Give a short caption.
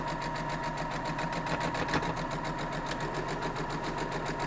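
Electric domestic sewing machine stitching a seam at a steady speed, a fast run of needle strokes over a steady motor whine.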